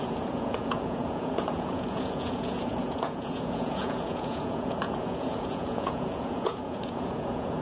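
A small plastic hand mixer and its plastic-wrapped beaters being handled: faint crinkling of the wrap with a few sharp clicks over a steady background hiss.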